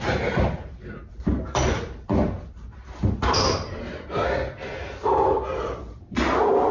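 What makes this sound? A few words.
breathing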